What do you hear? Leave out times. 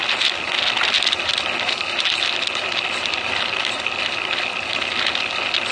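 Rattling and road noise from a bicycle-mounted Cycliq camera while riding on a lane.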